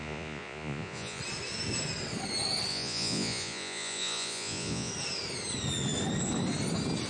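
Several high squealing tones that waver slowly up and down in pitch, starting about a second in, over a low rumble that grows louder toward the end.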